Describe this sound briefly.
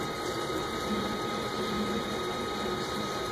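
Lathe cutting threads on a steel shaft under flood coolant, a steady machine run with a high whine.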